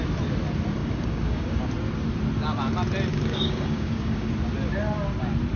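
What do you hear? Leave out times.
Low rumble of street traffic.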